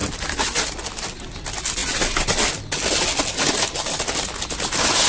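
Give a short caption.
Clear plastic shrink wrap crinkling and crackling as it is handled and peeled off a plastic screen magnifier.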